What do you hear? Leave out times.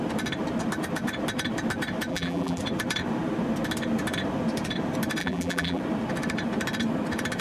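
Hand hammer striking a hot 1095 high-carbon steel knife blank on an anvil, the blows coming in quick runs of several strikes, over a loud steady mechanical roar.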